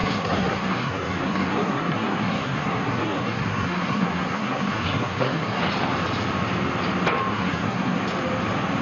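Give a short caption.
Cat 324E excavator running steadily under load, its diesel engine and hydraulics working while the sorting grapple tears into a building's walls, with the cracking and crashing of breaking masonry and timber. Four or five sharp cracks stand out over the steady machine noise.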